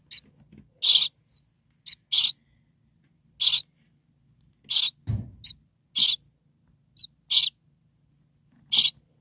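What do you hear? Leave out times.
Nestlings begging.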